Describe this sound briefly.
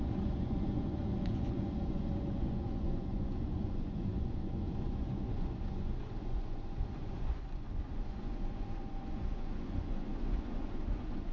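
Boeing 777's GE90 turbofan engines at taxi idle, heard from inside the cabin: a steady rumble with two faint whining tones that sink slightly and fade away.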